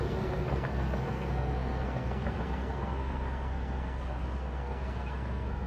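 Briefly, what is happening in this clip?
Heavy diesel earthmoving machinery (mini bulldozer and dump trucks) running continuously: a steady low engine drone, with engine pitch rising and falling a few times.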